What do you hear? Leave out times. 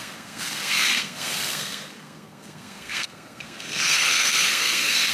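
Curtains being drawn open along their rail: four swishes of fabric sliding, two long ones and two short ones.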